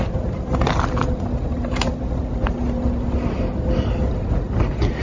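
A sharp metallic clack at the start as the old ice machine's door latch is handled, then the steady low rumble of distant road traffic with a few faint clicks.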